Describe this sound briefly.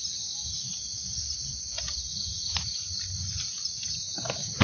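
Steady high-pitched insect chorus, with scattered short crinkles and taps as paper wrappings and plastic bags of food are handled.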